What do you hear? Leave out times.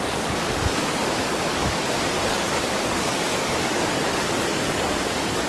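Ocean surf breaking and washing over rocks: a steady rushing of waves.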